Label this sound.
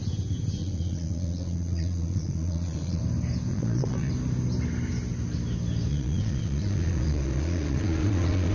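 cat eating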